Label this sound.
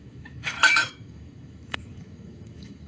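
collar bell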